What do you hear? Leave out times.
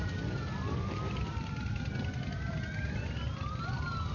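A procession of Harley-Davidson V-twin motorcycles running past at low speed, a continuous deep engine rumble.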